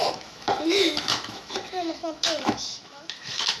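Several sharp clicks and knocks of small plastic slime containers and molds handled on a wooden table, with children's voices between them.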